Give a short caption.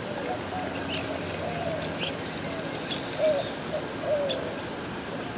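Riverbank ambience: steady high-pitched insect trilling.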